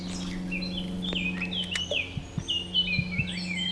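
Songbirds singing, with quick chirped and whistled notes overlapping throughout, over a steady low hum. A few soft low thumps come in the second half.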